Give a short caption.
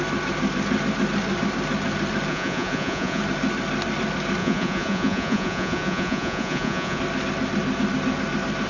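Laser engraver's head and gantry scanning rapidly back and forth while raster-engraving wood: a fast, busy rhythmic buzz of the motion system over a steady hum.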